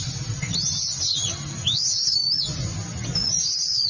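Newborn macaque screaming: high, arching shrieks, about one a second, over a steady low rumble.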